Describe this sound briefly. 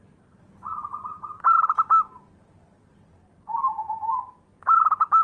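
Zebra dove (perkutut) calling.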